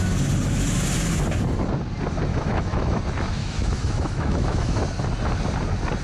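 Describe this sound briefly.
Lobster boat's inboard engine running steadily under way, with waves and spray rushing along the hull.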